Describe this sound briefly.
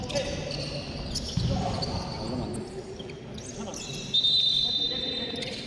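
Basketball game on a hardwood court: the ball bouncing, with players and coaches shouting, all echoing in a large gymnasium.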